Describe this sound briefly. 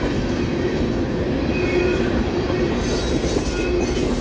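Freight cars of a mixed manifest train rolling steadily past: a continuous rumble of steel wheels on rail, with clicks at the rail joints and thin, wavering wheel squeals that come and go.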